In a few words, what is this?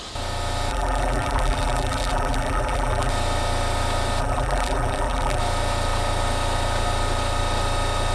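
air compressor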